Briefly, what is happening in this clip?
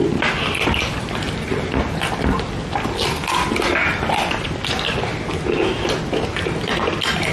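Two people biting and chewing stewed chicken feet in egusi stew, close to the microphone: irregular sharp, wet mouth clicks and smacks.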